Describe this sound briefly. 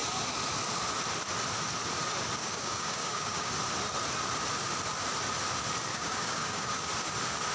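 Steady roar of heavy rain and rushing floodwater.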